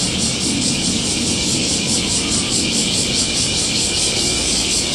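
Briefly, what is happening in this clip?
Cicadas singing in a steady, high, evenly pulsing chorus over a low steady rumble.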